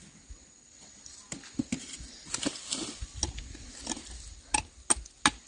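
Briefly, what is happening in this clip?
Scattered light taps and clicks.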